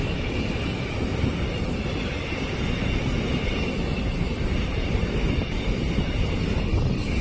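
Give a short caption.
Double-stack container freight wagons rolling past at close range: a steady loud rumble of wheels on rail.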